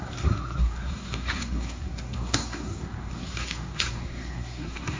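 A deck of tea leaf fortune cards being handled as cards are drawn and laid out: a few scattered sharp clicks and soft taps.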